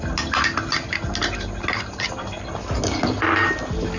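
Steel ladle tapping and scraping against a glass bowl and a steel cooking pot: a run of sharp clinks, then a louder scrape near the end as the milky pumpkin kheer is stirred.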